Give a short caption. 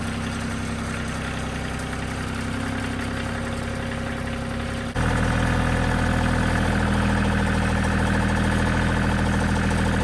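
Compact tractor engine running steadily at idle.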